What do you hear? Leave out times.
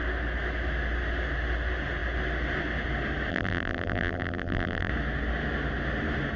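Heavily amplified recording.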